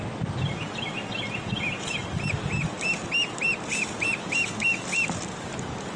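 A duckling peeping: a run of short high chirps, each rising and falling, irregular at first and then steady at about four a second, stopping a little past four and a half seconds in. It is a lone duckling, separated from its brood, calling for the others. A short burst of noise near the end.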